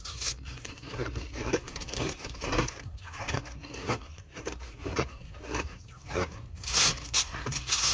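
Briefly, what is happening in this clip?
Sonic nugget ice being chewed close to the microphone, a steady run of rapid crunches. A plastic spoon scrapes through the ice in a plastic bag, with a few louder scooping and crinkling bursts.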